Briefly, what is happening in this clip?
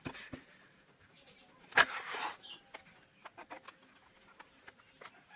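Wooden parts of a hand-made slingshot's sliding barrel being handled and slid along the frame.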